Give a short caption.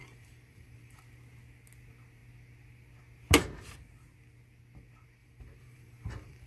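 Wire soap cutter slicing a bar off a loaf of cold process soap.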